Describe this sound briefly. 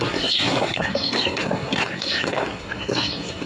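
Footsteps crunching on gravel at a walking pace, with birds chirping in the background.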